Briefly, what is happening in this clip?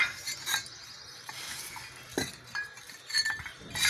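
Fired clay bricks clinking and knocking against one another as they are handled and laid by hand as floor paving: irregular sharp clicks, some with a brief ring.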